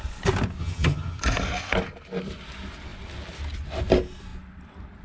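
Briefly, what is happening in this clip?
Handling noises while wetting out fiberglass cloth with epoxy.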